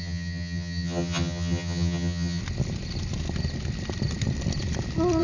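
Night ambience: a low wind-like rumble that swells about half a second in, with crackles from a campfire and faint crickets chirping about twice a second. About four and a half seconds in, a long held horn note begins.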